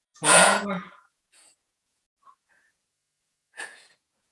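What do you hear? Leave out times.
A person's hard breaths out under exertion during toe-touch crunches.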